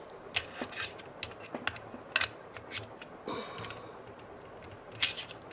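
Small clicks and rattles of a Falcam F38 quick-release plate being handled in its clamp, with a brief scraping slide near the middle and a sharper click a little after four and a half seconds in.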